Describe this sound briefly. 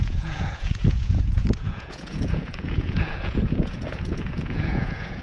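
Hardtail mountain bike rolling down a rocky trail: tyres rumbling and knocking over rocks and gravel, with the bike rattling.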